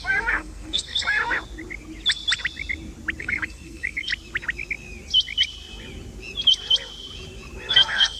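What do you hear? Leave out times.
Female quail calling.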